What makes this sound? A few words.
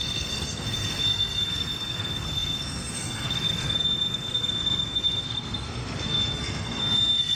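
freight train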